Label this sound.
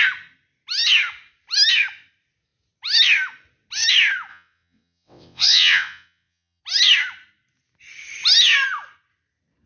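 kitten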